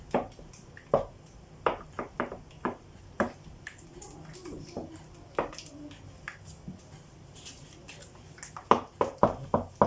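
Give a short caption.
Wooden spoon beating crêpe batter in a bowl: runs of quick clicking taps of the spoon against the bowl, in several bursts with pauses between.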